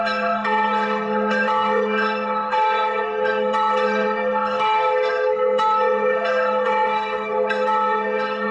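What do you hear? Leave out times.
Two bronze church bells swung by electric linear drives and ringing together: a large bell of about 550 kg and a small 30 kg bell. Their clapper strikes come closely one after another over a sustained, humming ring.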